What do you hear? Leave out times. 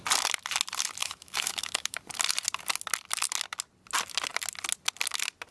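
Banana Republic chukka boots stomping and grinding empty clear plastic shrimp containers against concrete: a continuous run of sharp plastic cracking and crinkling as the thin trays crush and split underfoot.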